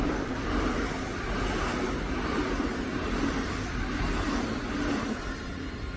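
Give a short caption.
Queensland Rail suburban train running along the track, heard from on board.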